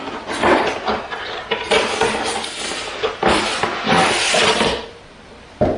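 Cardboard packaging being handled: a small cardboard box is knocked, slid and scraped against the carton, with rustling between the knocks and a short scraping hiss a little before the end, then a thump as it is set down.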